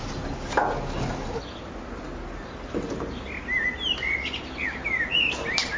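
Small birds chirping, a quick run of short gliding chirps in the second half, with a couple of sharp knocks near the start.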